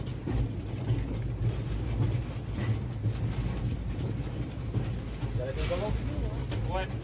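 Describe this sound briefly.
Haine-Saint-Pierre tank steam locomotive heard from its footplate while running, a steady low rumble with knocks and rattles.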